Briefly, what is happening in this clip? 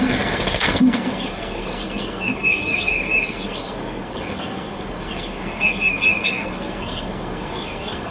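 Wild birds calling in a pasture.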